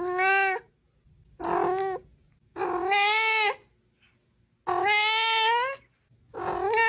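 A cat meowing five times in a row, each meow a drawn-out call of about a second that bends in pitch, with short silences between.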